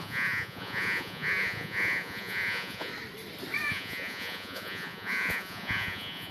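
A crow cawing: a quick run of about seven caws roughly half a second apart, then a few scattered caws later on.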